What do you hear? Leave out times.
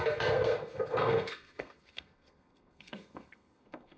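Hard plastic kidney grille being handled and pressed into a car's front bumper.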